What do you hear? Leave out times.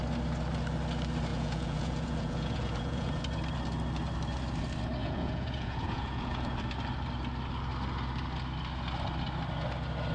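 Case DX40 compact tractor's diesel engine running steadily while it drives a rear rototiller through garden soil.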